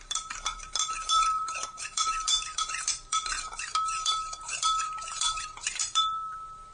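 A metal spoon stirring salt into water in a glass beaker, clinking repeatedly and irregularly against the glass, which rings with a steady tone. The clinks stop about six seconds in and the ring dies away.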